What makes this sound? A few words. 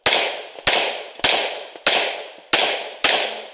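pistol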